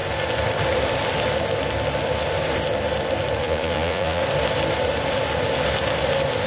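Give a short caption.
Stick-welding arc crackling steadily as a 6010 electrode burns at about 85 amps.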